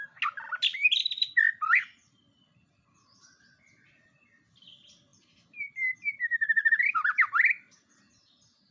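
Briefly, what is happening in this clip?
White-rumped shama (murai batu) singing.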